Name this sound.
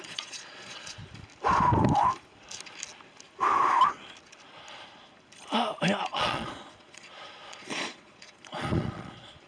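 breathing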